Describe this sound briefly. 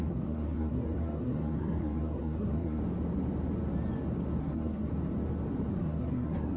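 Steady low cabin rumble of a Boeing 737-900ER in flight: the drone of its CFM56-7B engines mixed with airflow noise, heard from a seat beside the wing.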